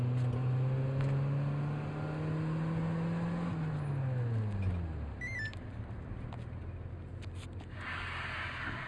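Turbo-converted VW Golf Mk2's four-cylinder engine heard from inside the cabin, holding steady revs, then dropping back to a low idle over about a second, around halfway through. A hiss comes in near the end.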